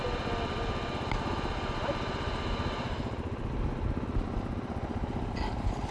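Enduro dirt-bike engines idling while the bikes stand still, a steady low engine note. A higher tone in the sound drops away about two and a half seconds in, and there are two sharp knocks, one about a second in and one near the end.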